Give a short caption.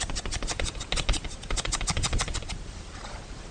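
Makeup puff patting a cream base onto a mannequin head's face.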